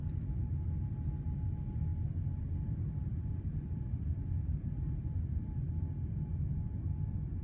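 Boeing 787-9 cabin noise during the climb after takeoff: a steady low rumble of jet engines and airflow heard from a window seat, with a faint steady whine above it.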